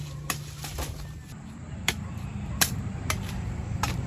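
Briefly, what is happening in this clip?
Irregular sharp knocks and cracks of a knife chopping and stripping sugarcane stalks.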